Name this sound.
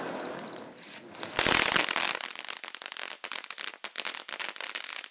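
firework fountain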